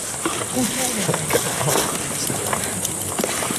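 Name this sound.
voice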